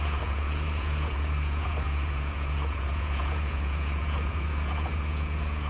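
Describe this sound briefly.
Deutz-Fahr Agrotron MK3 150 tractor's six-cylinder 7.1-litre Deutz diesel running steadily while pushing snow with a front plow blade, with a steady hiss over the engine.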